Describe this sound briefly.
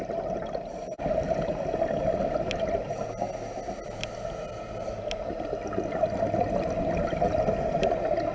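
Scuba diver breathing through a regulator underwater.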